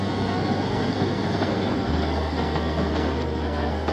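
Subway train running on the elevated tracks, a steady rumbling noise, with a low steady tone underneath that drops in pitch about two seconds in.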